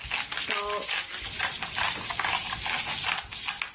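Hand-twisted salt grinder and then pepper grinder grinding, a fast, uneven run of small dry clicks.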